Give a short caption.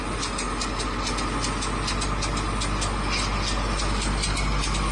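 Engine of an XCMG XZ420E horizontal directional drilling rig running steadily.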